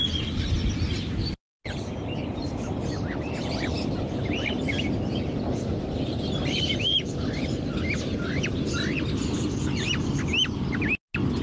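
A mixed flock of small aviary birds, finches and cockatiels, chirping: a continual scatter of short chirps over a steady low background hum. The sound cuts out briefly twice, near the start and near the end.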